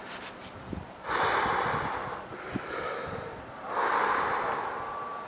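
A person breathing out heavily close to the microphone, twice, each long breath starting sharply and fading away: catching their breath after the steep climb.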